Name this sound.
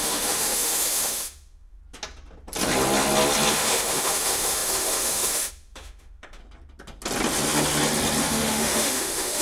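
power tool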